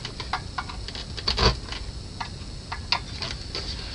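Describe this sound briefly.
Irregular light clicks and taps as hands handle and fit the metal-can output transistors on a Sansui AU-D907 Limited amplifier's heatsink block.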